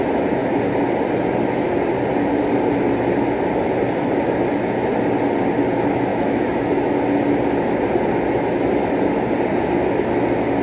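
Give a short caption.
Steady low droning background noise with a faint constant hum, unchanging throughout.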